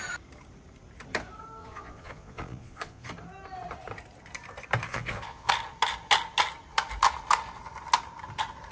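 Clicks and taps of diecast toy cars being handled: small metal-and-plastic parts clicking and knocking. A quick run of about ten sharp clicks, two or three a second, fills the second half.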